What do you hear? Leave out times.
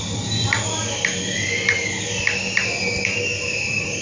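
Key-press clicks of a smartphone's on-screen keyboard as a word is typed: about a dozen short, sharp ticks at an uneven typing pace, over a faint steady hiss.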